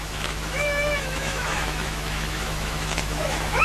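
An animal's drawn-out pitched call lasting almost a second, about a second in, and a second, rising call starting near the end, over a steady low hum.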